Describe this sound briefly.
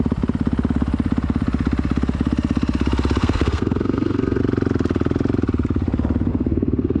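A Honda CRF450R dirt bike's four-stroke single-cylinder engine runs steadily as it is ridden slowly over sand, heard close up from the bike.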